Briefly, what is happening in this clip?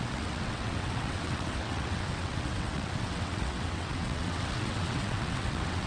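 Water pouring over a weir: a steady, even rush of falling water with no separate splashes or changes.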